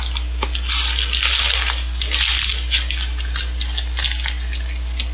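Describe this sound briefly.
Close-up chewing of a fried shrimp-patty burger (Lotteria shrimp burger).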